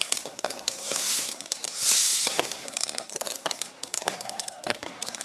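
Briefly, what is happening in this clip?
Ground fireworks fountain spraying sparks with dense crackling and popping.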